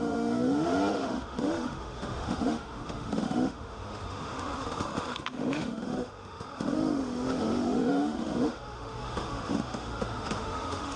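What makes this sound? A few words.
dirt bike engine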